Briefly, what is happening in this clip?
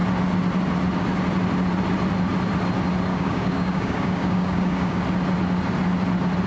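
JR West 223 series electric train car heard from inside beside the door while running: a loud, steady rumble of wheels and running gear with a constant low hum.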